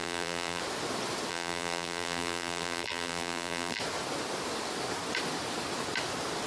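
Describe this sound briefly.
Kitchen knife slicing peeled potatoes on a wooden cutting board.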